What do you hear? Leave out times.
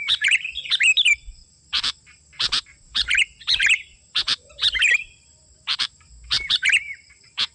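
Sooty-headed bulbul singing loudly.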